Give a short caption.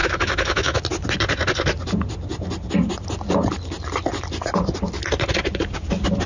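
A dog panting hard, worn out after running around in the mountains. Scratchy rubbing noises and scattered clicks come close to the microphone, the loudest a sharp click late on.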